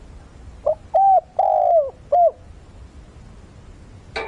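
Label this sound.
spotted dove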